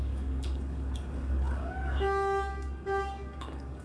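A vehicle horn honks twice, each honk about half a second long and on one steady pitch, a little under a second apart. Under it run a steady low hum and small clicks of hands eating from metal plates.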